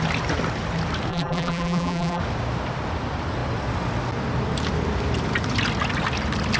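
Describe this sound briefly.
Cooking oil pouring from slit plastic pouches into an empty steel wok, with the plastic crinkling and a knife slitting the pouches before the oil runs out, over a steady low hum.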